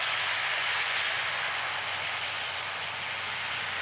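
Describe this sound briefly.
John Deere tractor working under load pulling a field cultivator: a steady low engine hum under a broad, even rush of noise.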